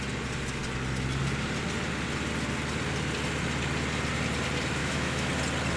Tractor y empacadora operando en un campo a las afueras de Cerezales del Condado.
León, Spain